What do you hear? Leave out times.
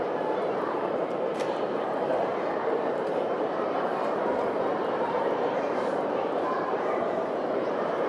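Granite curling stone running down the pebbled ice after delivery: a steady rumble.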